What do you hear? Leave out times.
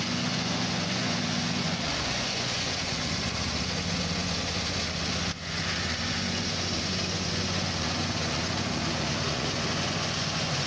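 Riding lawn mower's engine running steadily while mowing.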